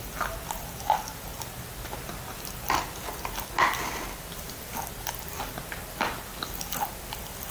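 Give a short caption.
Close-up chewing of dry white slate pencils.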